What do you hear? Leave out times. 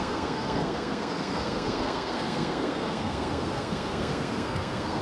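Whitewater rapids of a mountain river rushing steadily around an inflatable raft, with wind on the microphone.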